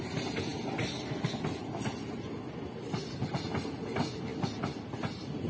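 Indian Railways passenger coaches rolling past at close range: a steady rumble with rapid, irregular clicks of the wheels over rail joints.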